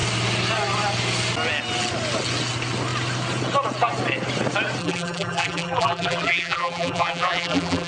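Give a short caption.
Tiger I tank's Maybach V12 petrol engine running steadily as the tank drives on its steel tracks, a constant low drone under the clatter of the tracks and running gear.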